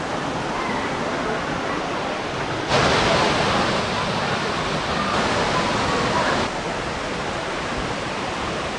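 Steady rush of a waterfall and its stream pouring over rocks. It jumps louder and brighter about two and a half seconds in and falls back a few seconds later.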